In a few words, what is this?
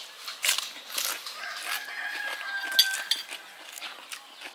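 rooster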